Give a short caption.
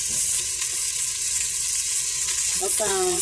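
Steady hiss of food sizzling in hot oil.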